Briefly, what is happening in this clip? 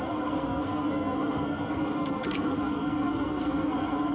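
Propane fish fryer running with a steady low hum from the burner under the hot oil, with hushpuppies bubbling in the baskets.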